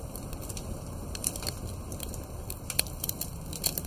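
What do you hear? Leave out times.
Wood fire crackling: irregular sharp pops and snaps over a low, steady rumble of flames.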